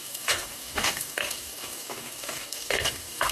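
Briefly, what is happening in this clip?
Eggs frying beside fried rice in a pan.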